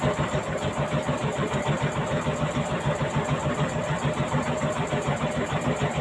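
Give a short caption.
Fishing boat's inboard engine running steadily, with a rapid, even thumping beat that does not change.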